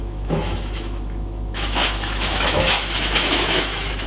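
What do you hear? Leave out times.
Kitchen utensils and jars handled off camera: a few sharp clicks and knocks.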